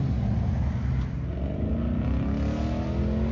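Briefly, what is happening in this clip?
Car engine accelerating hard, its pitch climbing and dropping back several times as it shifts up through the gears, growing gradually quieter as it pulls away.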